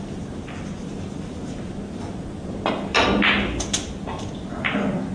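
Pool cue striking the cue ball, then sharp clacks of billiard balls colliding: a quick run of four or five clicks about three seconds in.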